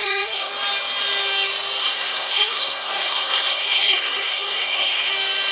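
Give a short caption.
A corded Ryobi router running at speed and cutting plywood: a loud, steady high whine over the hiss of the bit chewing wood.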